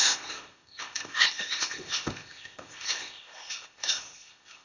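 Latex modelling balloon, half-inflated by mouth: a loud rush of breath into the balloon ends within the first second. Then the rubber squeaks in a run of short, irregular squeaks as the neck is knotted and the balloon is stretched and squeezed in the hands.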